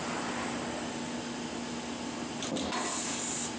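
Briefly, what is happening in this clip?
Eastman automatic labeling machine running through a labeling cycle.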